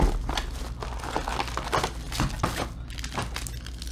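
Foil trading-card pack wrapper crinkling and tearing in the hands as a Panini Prizm football pack is opened: irregular crackles with a few sharper snaps, after a dull knock near the start.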